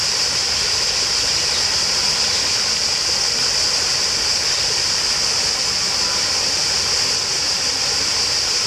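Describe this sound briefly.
Flowing water running steadily, with a constant high-pitched hiss over it.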